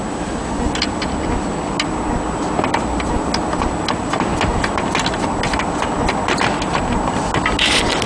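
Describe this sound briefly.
Brass Gustav Becker Vienna wall-clock movement being handled and turned by hand: irregular metallic clicks and clinks, some in quick clusters, scattered throughout.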